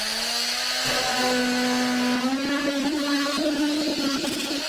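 Milwaukee cordless oscillating multi-tool running and cutting into a clear plastic shower faucet handle. Its pitch climbs as it comes up to speed in the first second, then it holds a steady buzz with a rough rasp of the blade on the plastic.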